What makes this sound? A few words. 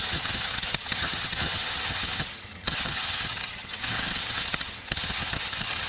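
welder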